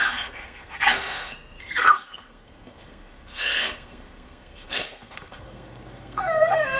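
Bull terrier giving about five short, breathy huffs over the first five seconds, with a brief whine about two seconds in. Near the end comes a wavering, pitched whine lasting under a second.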